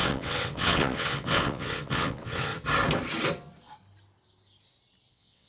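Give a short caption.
English-made Spear & Jackson tenon saw cutting across a piece of wood.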